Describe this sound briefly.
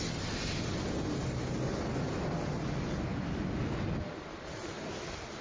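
Compressed-air spray gun hissing in on-and-off blasts as it sprays cleaner through an electric motor's stator windings to wash out gear oil, over a steady low machine rumble.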